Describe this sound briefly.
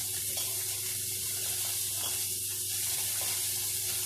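Thin fish pieces shallow-frying in oil in an aluminium kadhai: a steady sizzle with the scrape of a spatula turning them.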